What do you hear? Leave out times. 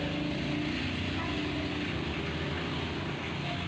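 Steady low rumble of a motor vehicle running in the background.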